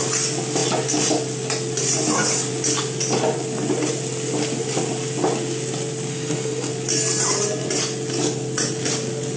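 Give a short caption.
Metal spatula scraping and stirring a thick spice paste around a metal kadai, the paste sizzling gently in ghee and mustard oil as the ground spices fry on a slow flame. The strokes come irregularly over a steady faint hum.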